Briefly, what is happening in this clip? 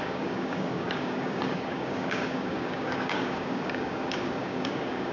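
Scattered light clicks and taps of a plastic handguard and its aluminium bracket being handled and tried against a motorcycle handlebar. A steady low hum runs underneath.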